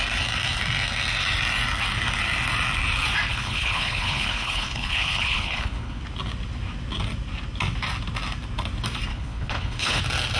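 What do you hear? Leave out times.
Scissors cutting through Dacron sailcloth.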